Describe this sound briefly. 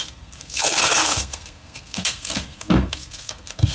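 Blue painter's tape being pulled off the roll in several long rips and pressed down along the edges of paper, with a few light knocks in between.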